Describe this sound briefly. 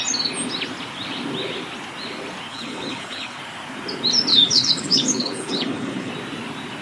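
Male meadow bunting singing: two short, quick songs of high chirping notes.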